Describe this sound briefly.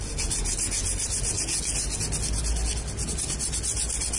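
A brush scrubbing a chemical-wet circuit board, the TV motherboard, in quick back-and-forth strokes that make a steady scratchy rasp. It is the sound of carbon deposits being scrubbed off the board.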